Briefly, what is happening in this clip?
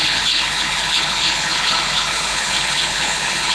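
Handheld rotary carving tool whining at high speed as its bit grinds the wood.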